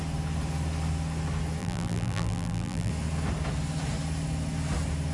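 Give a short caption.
Boat engine droning steadily at cruising speed, heard from inside the enclosed cabin, with the rush of water along the hull. Now and then a short thud as the hull slams into the chop.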